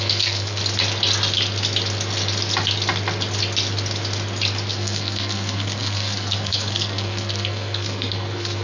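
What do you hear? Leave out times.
Breadcrumb-coated chicken and potato kababs frying in hot oil over a medium flame: a steady crackling sizzle of many tiny pops, over a low steady hum.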